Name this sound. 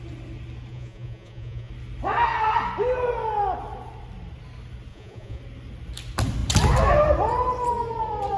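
kendo shout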